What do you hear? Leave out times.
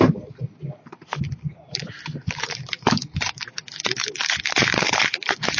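Foil trading-card pack being torn open and crinkled by hand.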